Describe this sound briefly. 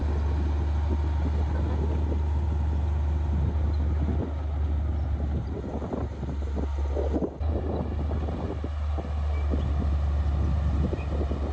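Komatsu D53A crawler bulldozer's diesel engine running steadily with a deep drone while it pushes soil.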